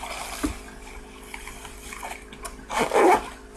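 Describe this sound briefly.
Rustling and crinkling of a clear plastic pouch, with small knocks and clicks from items being handled and packed away.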